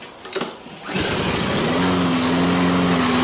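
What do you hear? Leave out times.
Toro walk-behind lawn mower's small engine being pull-started: a few short noisy pulls.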